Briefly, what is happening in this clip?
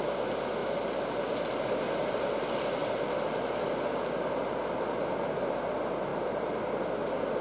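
Steady rushing noise of stormy weather, wind and rain.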